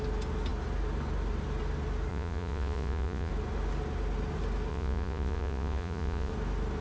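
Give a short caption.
A boat engine running steadily at constant speed: a loud, even drone with a steady hum.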